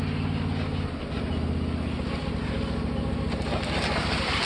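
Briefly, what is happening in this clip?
Can-Am Maverick Sport XRC's Rotax V-twin engine running steadily as the side-by-side drives along, heard from the cab.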